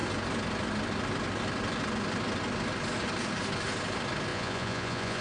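City bus engine running steadily, heard from inside the passenger cabin along with a constant rumble of cabin and road noise.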